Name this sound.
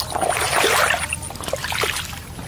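water splashing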